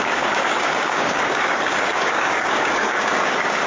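Audience applauding: many people clapping at once, loud and steady throughout.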